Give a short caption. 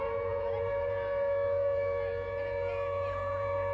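Civil-defence air-raid siren winding up steeply from a low pitch.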